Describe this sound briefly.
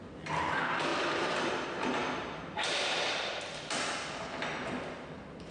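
Vise on a dry-cut metal saw being worked by hand: the steel jaw slides along its base with two scrapes.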